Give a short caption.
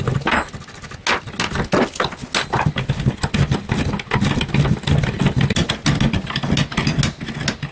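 Hand tools undoing the nuts and bolts on the side frame of a 1950s Ransomes Ace Mk.2 push reel mower.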